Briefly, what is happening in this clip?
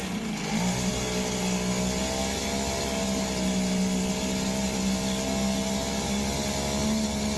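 Tanaka 175 two-stroke outboard motor running in a water-filled test tub, its propeller churning the water.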